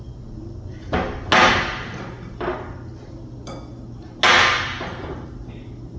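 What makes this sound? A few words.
bowl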